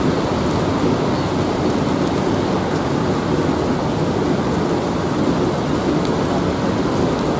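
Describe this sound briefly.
Steady, somewhat heavy rain from a summer thunderstorm: an even, unbroken hiss.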